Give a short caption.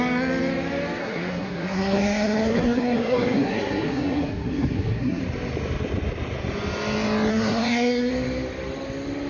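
Racing motorcycles from a classic class passing one after another, their engines revving hard as they accelerate out of a bend. The pitch climbs and drops back at each gear change, and it falls away as each bike goes by.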